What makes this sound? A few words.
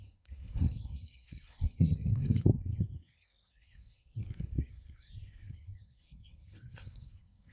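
birds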